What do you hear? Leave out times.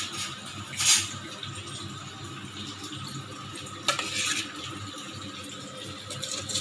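Metal spoon stirring and scraping through curd-covered onion and tomato in a stainless steel bowl as raitha is mixed.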